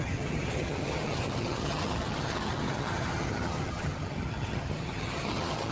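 Wind buffeting the microphone over the steady wash of sea waves, with a single short knock about three and a half seconds in.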